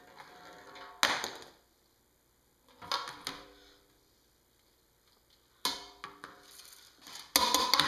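Small objects knocking and sliding on a glass tabletop: five separate clatters, each ringing briefly, the loudest and longest near the end.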